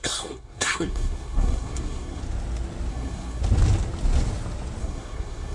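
A person coughs three times in quick succession at the start, over the steady low running of a Scania K440 double-decker coach's six-cylinder diesel engine heard from inside the cabin. The engine note swells briefly about three and a half seconds in.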